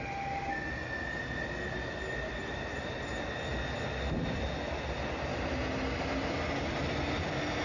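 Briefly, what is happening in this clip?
Slovenian Railways Stadler FLIRT electric multiple units moving through the station: the electric traction drive whines in slowly rising, gliding tones over the steady rumble of wheels on rail.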